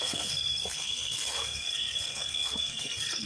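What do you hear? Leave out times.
Night insects, crickets among them, trilling steadily at a constant high pitch, with scattered footsteps and rustling through grass as people walk.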